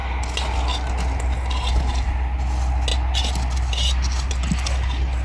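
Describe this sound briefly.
Scattered light clicks, clinks and scraping of objects being handled, over a steady low rumble.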